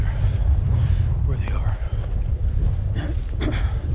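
Strong wind buffeting the camera microphone, a heavy low rumble despite the windscreen.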